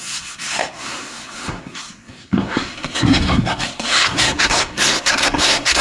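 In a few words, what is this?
hand sanding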